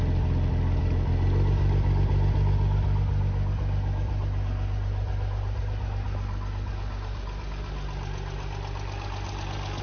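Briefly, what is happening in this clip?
Cold start of a 1960 Maserati 3500 GT's 3.5-litre twin-plug inline six with triple Weber carburettors, heard at the exhaust.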